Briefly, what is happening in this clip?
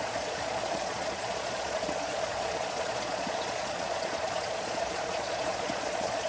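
Water pouring steadily from a PVC pipe into an aquaponics fish tank, splashing and churning the surface.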